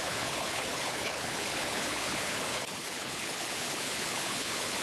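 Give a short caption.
Stream water rushing over rocks in small cascades, a steady loud rush.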